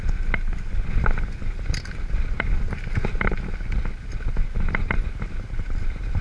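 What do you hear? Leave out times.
Mountain bike rolling down a loose gravel trail: a steady low rumble of tyres on stones, with frequent sharp clicks and rattles from gravel and the bike's parts.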